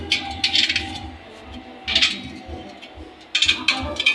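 Small steel bolts and nuts clinking against the satellite dish's metal mounting bracket as they are handled and fitted. A few sharp clinks come singly in the first half, then a quick run of clinks near the end.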